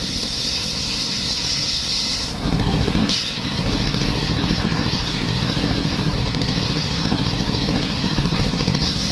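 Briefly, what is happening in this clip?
Belt-driven table circular saw powered by a stationary engine running steadily while its blade rips a coconut-wood beam lengthwise.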